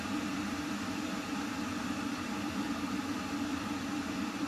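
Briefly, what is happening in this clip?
1976 Swan Automatic electric kettle heating water, giving a steady rumbling hiss that holds even throughout.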